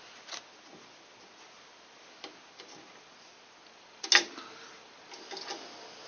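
Scattered light clicks and taps of an aluminium drum-lug bracket and its bolt being handled against a drum shell, with one sharper, louder click about four seconds in.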